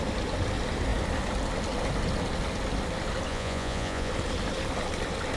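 Steady rushing noise of water running in a city drain, over a low rumble and a faint steady hum.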